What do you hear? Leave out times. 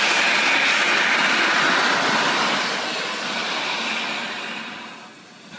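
Steam from LNER Peppercorn A1 locomotive 60163 Tornado blowing out at the front, by the cylinders, as a loud steady hiss.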